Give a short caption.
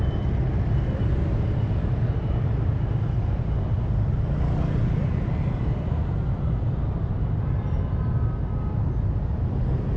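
Police escort sirens sweeping over the steady rumble of city traffic, motorbikes and cars passing.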